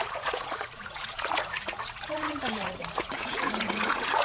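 Tap water pouring into a basin while hands rub and slosh a large piece of raw pork skin in the water, with frequent small splashes.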